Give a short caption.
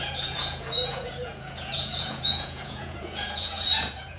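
Aviary birds chirping and calling, many short rising and falling calls overlapping one another throughout.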